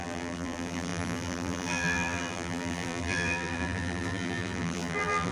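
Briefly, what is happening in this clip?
Busy city street traffic noise, steady throughout.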